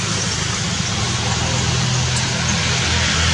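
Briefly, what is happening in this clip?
Steady engine hum of a motor vehicle running nearby under a constant hiss.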